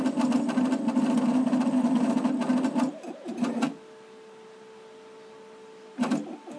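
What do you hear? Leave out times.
Engraving machine running as its diamond tip engraves lettering into a pewter tankard: a steady buzzing hum peppered with small ticks and clicks. It breaks off briefly a few times.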